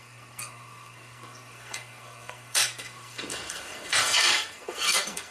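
Steel glassworking tools clinking and clattering against metal: a few light clicks, a sharp clink about two and a half seconds in, then louder scraping clatter in the second half. A faint steady hum stops shortly before the clatter grows.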